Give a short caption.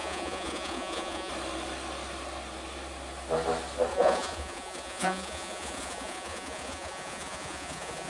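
Slow uphill traffic on a wet road: truck and car engines running, with tyre hiss off the wet surface that swells as vehicles pass.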